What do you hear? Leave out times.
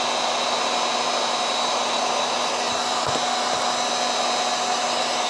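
Electric heat gun blowing steadily while shrinking heat-shrink tubing over a speaker cable's Y-joint.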